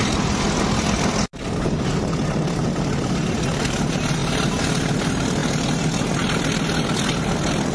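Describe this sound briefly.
Metre-gauge passenger train running at speed behind a diesel locomotive: a steady low engine drone mixed with loud, even wheel and rushing-air noise.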